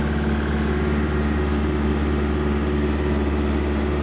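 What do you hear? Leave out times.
Small orange compact tractor's engine running steadily as the tractor drives along a road, heard from the driver's seat.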